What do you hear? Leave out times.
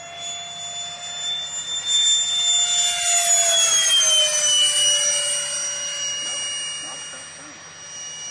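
Electric radio-control model airplanes whining overhead, the pitch stepping up and down with throttle changes.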